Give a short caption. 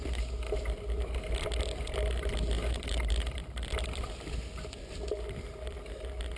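Wind rumbling on a GoPro Hero 2's microphone as a mountain bike rides along a rough, muddy woodland trail. Scattered knocks and rattles come from the bike jolting over bumps.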